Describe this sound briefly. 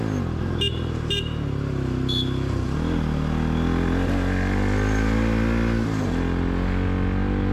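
Bajaj Pulsar NS200's single-cylinder engine running hard on the move. The revs climb and fall back several times as the throttle is opened and closed.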